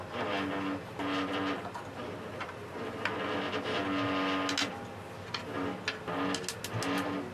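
A small motor whirring in short runs at a steady pitch, starting and stopping every second or so, with a few sharp clicks of hard plastic toy parts being set down on a table.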